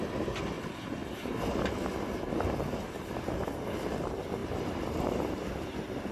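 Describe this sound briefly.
Heavy diesel earthmoving machinery running steadily, a continuous low engine noise with some irregular rumble that may be wind on the microphone.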